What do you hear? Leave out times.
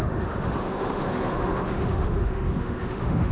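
A motorboat's engine drones steadily from open water, with wind rumbling on the microphone beneath it.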